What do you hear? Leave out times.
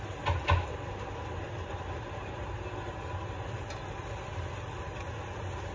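Metal cookware knocking and clattering over a steady low background hum.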